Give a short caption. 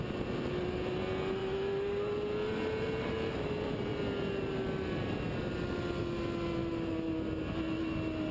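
Motorcycle engine running hard at track speed, its note sinking and rising slowly rather than jumping through gear changes, over a heavy, steady rush of wind noise on the bike-mounted camera.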